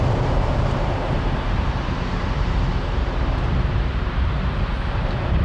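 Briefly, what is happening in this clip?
Steady car noise.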